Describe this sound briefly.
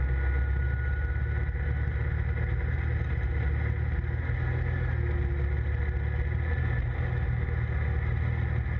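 CF Moto ZFORCE 800EX side-by-side under way, heard from inside its open cab: the 800 cc V-twin engine and drivetrain make a loud, steady low drone, with a thin whine that rises and falls.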